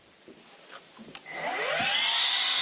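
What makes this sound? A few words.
miter saw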